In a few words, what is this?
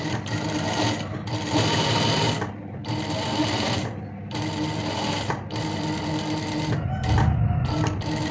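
sewing machine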